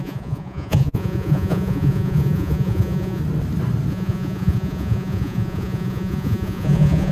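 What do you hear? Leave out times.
Steady low mechanical hum of running kitchen equipment.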